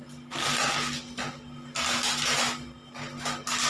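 Paper packaging crinkling and rustling as it is handled and unfolded, in three bursts of about a second each.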